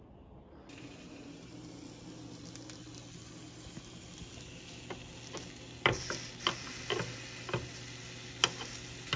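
Zucchini and bell pepper pieces sizzling in a hot rectangular pan, over a low steady hum; the sizzle starts about half a second in. From the middle on, metal tongs click sharply against the pan several times as the pieces are turned.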